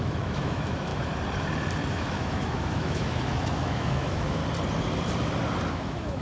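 Road traffic: a motor vehicle's engine runs with a steady low rumble as it goes by, easing off about five and a half seconds in.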